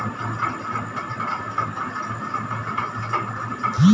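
A steady low hum with a faint high steady tone. Near the end, a loud short call rises and then falls in pitch, like an animal's call.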